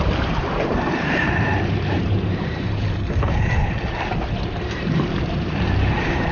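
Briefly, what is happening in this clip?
Wind buffeting the microphone over the wash of waves against the boat's hull, a steady rushing noise.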